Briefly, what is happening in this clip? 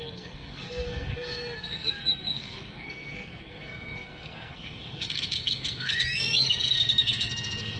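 Several wild birds calling and singing at once: repeated chirps, rising whistled notes and fast rattling trills, over a low steady background rumble.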